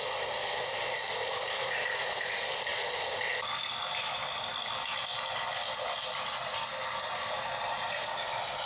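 Steady hiss of trickling, running water, changing abruptly in texture about three and a half seconds in.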